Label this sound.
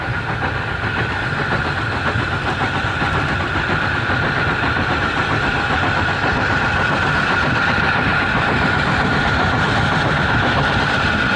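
steam locomotive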